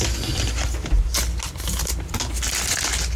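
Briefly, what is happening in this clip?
Crinkling and rustling of plastic and foil packaging as trading cards are handled, in an irregular run of small crackles.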